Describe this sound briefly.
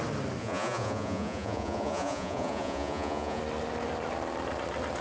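Hill-climb race car engines revving hard through a hairpin.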